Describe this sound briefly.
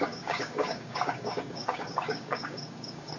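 English bulldog eating from a plastic bowl: irregular clicks and smacks of chewing and lapping.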